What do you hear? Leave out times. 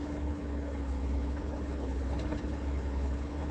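Excavator's diesel engine running steadily with a constant hum and deep rumble.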